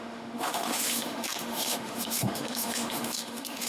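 Clear plastic packaging bags crinkling and crackling in irregular bursts as small packed accessories are handled, with one soft knock about two and a half seconds in.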